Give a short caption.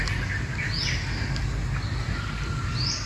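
Birds calling.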